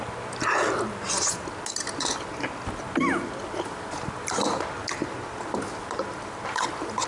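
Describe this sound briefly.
Close-miked eating: chewing and lip smacks, with a spoon clicking against bowls.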